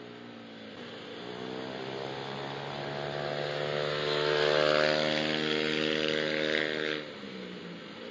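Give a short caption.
Honda Vario 150 scooter's single-cylinder engine running under throttle, its pitch rising and falling as the rider opens and eases the throttle.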